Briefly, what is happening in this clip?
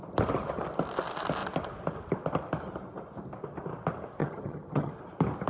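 Distant fireworks going off.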